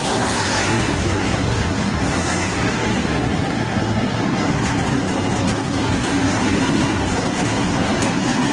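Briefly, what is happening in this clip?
Double-stack intermodal well cars of a freight train rolling past close by: a loud, steady rumble of steel wheels on rail.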